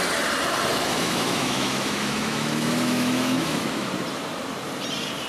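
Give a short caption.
A motor vehicle passing close by.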